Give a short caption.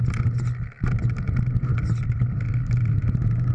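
Riding noise on a handlebar-mounted GoPro Hero3 as a mountain bike descends a gravel trail: a steady low rumble of wind and tyres on gravel, with many small knocks and rattles from the bike.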